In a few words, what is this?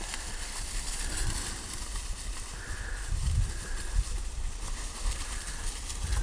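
footsteps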